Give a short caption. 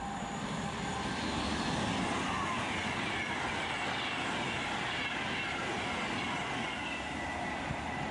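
Virgin Trains Class 390 Pendolino electric train passing through at speed: a loud rush of wheels and air.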